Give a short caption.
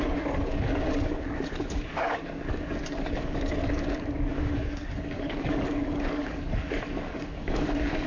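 Mountain bike rolling down a dirt trail: tyre rumble over packed dirt and dry leaves, rattles and clicks from the bike, and wind on the microphone, with a steady low hum underneath.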